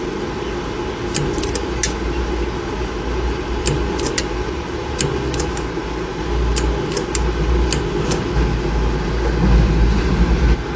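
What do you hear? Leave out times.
Homemade microwave-oven-transformer spot welder firing welds on a thin metal strip: sharp clicks and snaps in small clusters, a few at a time, over a steady low hum.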